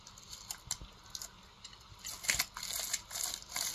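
Wire whisk twisted inside a halved orange, grinding into the pulp to squeeze out juice: a few faint clicks at first, then, from about two seconds in, a run of crackling, rasping strokes.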